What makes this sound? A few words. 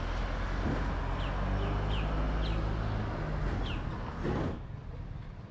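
vehicle engine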